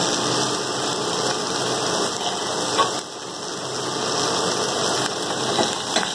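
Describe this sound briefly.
Onions, capsicum and prawns frying in a steel kadai on an induction cooktop: a steady sizzle with the cooktop's faint electrical hum underneath, and a few sharp clinks of a spatula on the pan.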